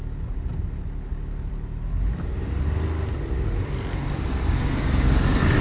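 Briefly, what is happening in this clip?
Ski-Doo Skandic SWT snowmobile's 900 ACE three-cylinder four-stroke engine pulling away under the load of two towed sleds.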